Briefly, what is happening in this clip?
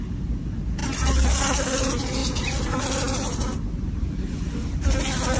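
A fly buzzing: a faint, steady insect drone.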